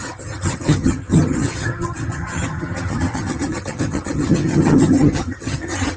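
Paintbrush brushing furniture paint onto a wooden bedside table's frame, a quick run of short scrubbing strokes of the bristles on the wood.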